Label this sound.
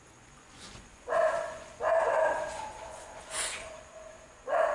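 dog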